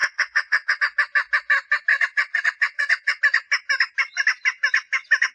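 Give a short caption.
Female chukar partridge calling for a mate.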